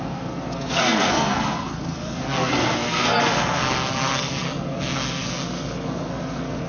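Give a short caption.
Grass chopper driven by a small engine running steadily.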